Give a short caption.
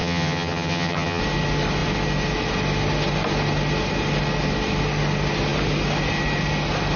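Sakurai SC72A screen printing press and UV curing line running steadily: a continuous machine hum with a low drone that pulses on and off and several steady high whining tones. A few light clicks stand out over it.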